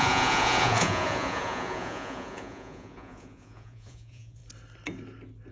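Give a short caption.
Metal lathe switched on with a click, running steadily with a many-toned whine while a carbide insert tool turns down a round bar.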